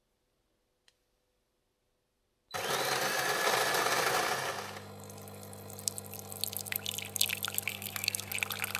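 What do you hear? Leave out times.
Automatic coffee machine: a few short high beeps.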